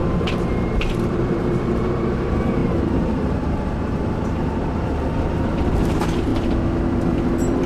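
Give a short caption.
Dennis Dart SLF single-deck bus heard from inside the saloon, its engine and drivetrain running as it drives along. Under the steady rumble sit several whining tones that rise and fall with speed.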